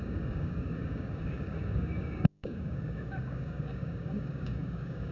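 Steady low rumbling background noise, broken about two seconds in by a sharp click and a split-second dropout.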